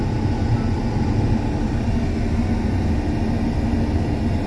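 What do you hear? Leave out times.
Combine harvester's engine and machinery running steadily, heard inside the cab while it travels on the road.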